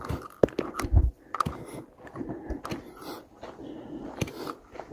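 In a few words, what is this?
footsteps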